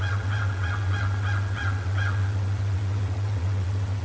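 A bird calling a quick run of about seven short, clear notes, about three a second, stopping a little past two seconds in. Under it runs a steady low hum.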